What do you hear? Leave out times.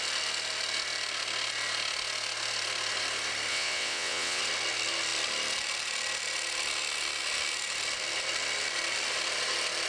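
Reciprocating saw running steadily, its carbide-tipped blade sawing through a hardened steel file: a continuous harsh metal-on-metal cutting noise. The file is so hard that the blade's carbide teeth are chipping off as it cuts.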